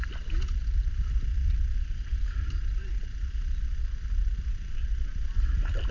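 Low rumble of lake water lapping against a camera sitting at the waterline, with clusters of small splashes around the start and again near the end.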